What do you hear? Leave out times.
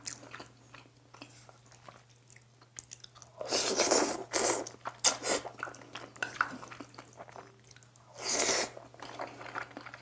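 Close-up eating of black-bean instant noodles.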